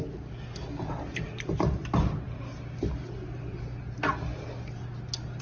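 A wooden spoon stirring thick meat sauce in a metal stockpot, with scattered sharp knocks of the spoon against the pot, the loudest about one and a half seconds in, over a steady low hum.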